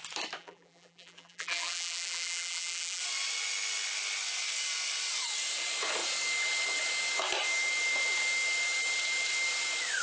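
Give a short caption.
Light clicks and knocks of wood and clamps being handled.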